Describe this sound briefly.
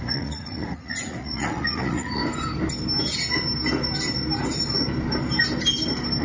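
Hitachi 20-tonne tracked excavator working on a slope, its diesel engine running steadily under load. The steel tracks give high squeals and frequent knocks as it crawls.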